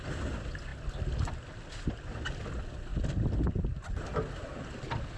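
Wind buffeting the microphone on an open boat at sea, coming in uneven low gusts, with water lapping at the aluminium hull and a few light clicks and knocks.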